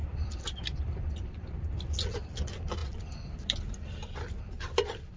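Wooden spatula scraping and stirring fried rice in a hot electric pan, working loose the crisp rice crust (tutong) stuck to the bottom, in scattered clicks and scrapes over a low steady rumble.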